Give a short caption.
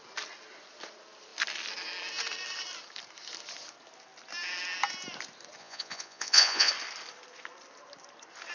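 Goats bleating as they come to a fence.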